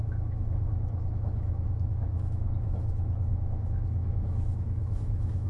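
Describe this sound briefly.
KiHa 48 500-series diesel railcar running, heard from on board: a steady low diesel drone with scattered clicks and knocks from the running gear on the track.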